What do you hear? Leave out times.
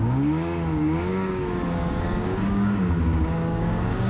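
Snowmobile engine running under varying throttle, its pitch rising and falling again and again.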